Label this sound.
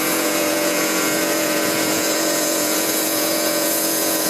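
air compressor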